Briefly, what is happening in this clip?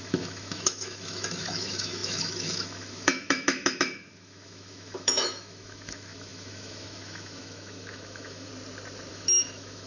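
Spoon stirring and clinking in a small stainless steel saucepan while sugar and rosé wine sizzle and bubble on an induction hob.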